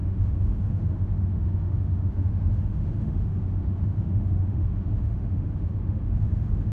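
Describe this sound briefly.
Steady low rumble of a moving road vehicle heard from inside the cabin: engine and tyre noise at a constant highway speed.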